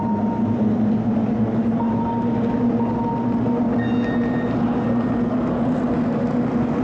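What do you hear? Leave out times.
A pack of kyotei racing boats' two-stroke outboard motors running together at racing speed.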